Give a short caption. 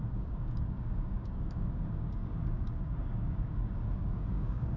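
In-cabin sound of a 2023 Citroën C5 Aircross cruising at motorway speed: steady tyre and road rumble with the hum of its 1.2-litre three-cylinder petrol engine.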